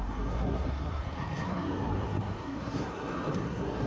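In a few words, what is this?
car tailgate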